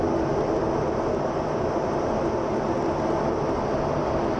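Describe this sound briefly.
Inside an F-16 fighter's cockpit during display manoeuvres: a loud, steady rush of airflow and Pratt & Whitney F100 turbofan noise.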